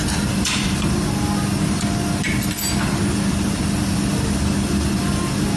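Steady low hum of the ACF/COF bonding machine, with a few light clicks about a second in and again between two and three seconds in as the quartz bar's levelling adjustment is worked by hand.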